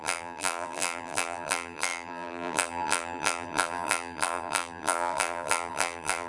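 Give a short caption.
Hand hammer setting a common-nail rivet through a forged strap into a metal ladle bowl held on a post in the anvil.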